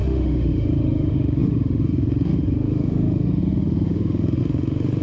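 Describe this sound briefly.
Sport ATV's single-cylinder four-stroke engine running under way.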